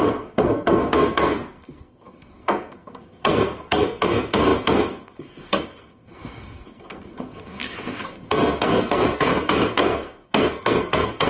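Claw hammer driving a nail into a wooden fence-picket trim strip. The blows are sharp and come in several quick runs of about three a second, with short pauses between the runs.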